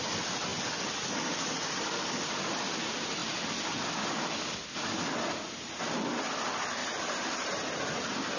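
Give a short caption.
Pressure washer jet spraying hard against the muddy chassis and body of a large RC truck, a loud steady hiss of water that cuts out briefly a few times.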